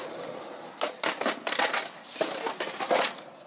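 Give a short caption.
Skateboards rolling on concrete, their wheels making a steady rumble, broken by many sharp clacks of boards hitting the ground.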